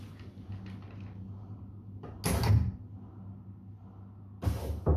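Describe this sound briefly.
Pneumatic coffee-bag degassing valve applicator cycling.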